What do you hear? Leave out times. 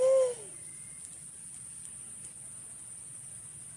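Pink-headed fruit dove (walik kepala ungu) cooing.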